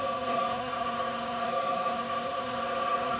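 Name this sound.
steam whistle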